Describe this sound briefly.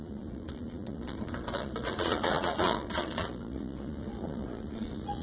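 Steady low room noise while the air of a manual blood pressure cuff is slowly let out.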